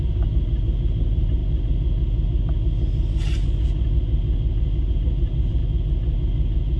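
Mercedes-AMG GT 63 S twin-turbo V8 idling steadily, a low even rumble heard from inside the cabin. The car is in for a misfire complaint.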